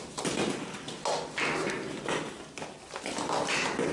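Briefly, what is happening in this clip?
Irregular light taps and clicks, about a dozen spaced unevenly, as a capuchin monkey moves about in her hammock swing and wire-mesh enclosure among hard plastic ball-pit balls.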